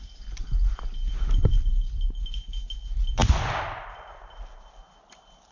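A single shotgun shot about three and a half seconds in, the loudest sound, with its echo fading over the next second or two. Before it, rough footsteps and brush rustling as the shooter moves through cover.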